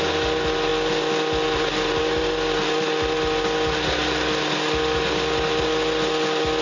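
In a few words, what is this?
blender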